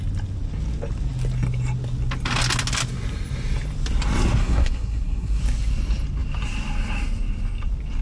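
Steady low rumble inside a car's cabin, with a man chewing a mouthful of sandwich. There are short rustling noises about two and a half seconds in and again near the middle.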